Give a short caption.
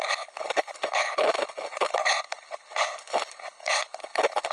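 Embroidery needle punching through fabric stretched taut in a hoop.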